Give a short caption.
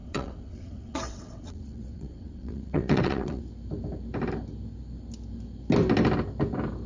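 Silicone spatula knocking and scraping against a saucepan while stirring blocks of margarine as they melt.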